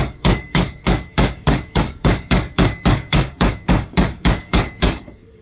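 Hammer tapping a steel drift pin into the pivot of a VW Beetle pedal assembly: sharp metal-on-metal blows in a steady rhythm, about three a second. The blows stop about four and a half seconds in, with the pin punched home.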